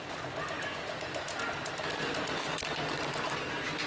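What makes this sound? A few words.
plastic bag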